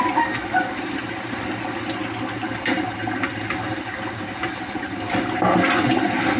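Tomato stew simmering and bubbling in a stainless steel pot while a wooden spoon stirs it. There are a few light clicks and, late on, one sharp knock of the spoon against the pot.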